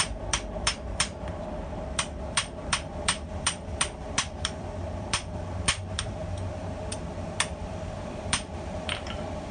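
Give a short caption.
Hand hammer striking a red-hot steel razor blank on a small convex-faced stump anvil, drawing down the edge.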